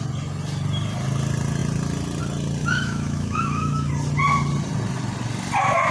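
A vehicle engine running steadily nearby, with short high chirps over it and a louder pitched call near the end.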